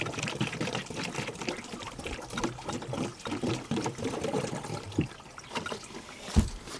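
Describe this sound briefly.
Pink non-toxic antifreeze gurgling and trickling as it is poured down a hose into the thermostat housing of a Volvo Penta 5.0 GXi V8 marine engine, to flush the drained cooling system.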